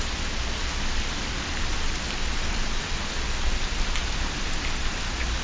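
Soft rain falling steadily: an even hiss with a few faint drop ticks, over a low rumble.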